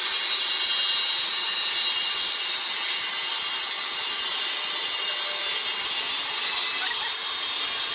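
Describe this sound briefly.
Band saw blade of a horizontal log bandsaw mill cutting lengthwise through a large hardwood log, making a steady high hiss.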